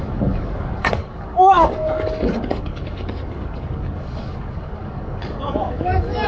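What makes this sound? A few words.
baseball bat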